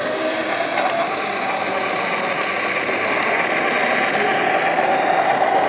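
Model electric multiple unit running along a model railway layout, its motor and wheels working along the track, louder in the second half as it passes close by.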